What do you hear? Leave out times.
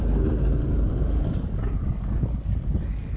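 Wind buffeting the microphone on open water, a steady low rumble with a noisy hiss over it.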